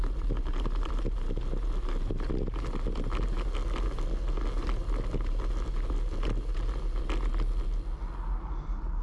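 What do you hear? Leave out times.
Road bicycle rolling over cobblestones: the tyres and frame rattle in a dense, irregular clatter over a steady low rumble.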